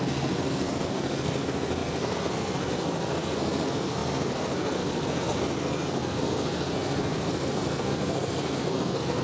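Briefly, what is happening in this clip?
Robinson R44 Clipper II helicopter in cruise flight, heard from inside the cabin: a loud, steady drone of its piston engine and rotors, with a constant low hum.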